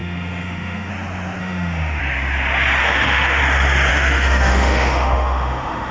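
A motor vehicle going past close by: a steady low engine hum, with engine and road noise swelling to a peak about three and a half to four and a half seconds in and then fading away.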